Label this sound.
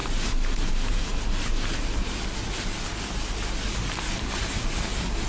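whiteboard eraser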